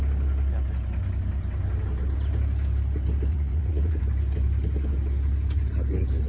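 Steady low rumble of an idling vehicle engine, with faint voices murmuring in the middle.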